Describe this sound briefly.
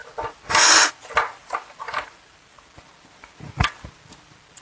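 Scattered metal clicks and a few short scrapes from a wrench working loose the rear shock absorber's mounting bolt on a Yamaha Jupiter MX, turned counterclockwise until the bolt comes free.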